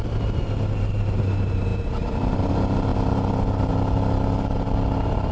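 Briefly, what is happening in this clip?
Motorcycle engine running while riding, over a steady rush of wind and road noise.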